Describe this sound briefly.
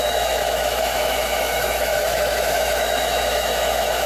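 Jinri 1875-watt negative ionic hair dryer running steadily while drying hair.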